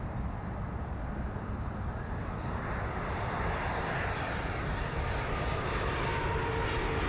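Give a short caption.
Twin-engine jet airliner on final approach passing low overhead.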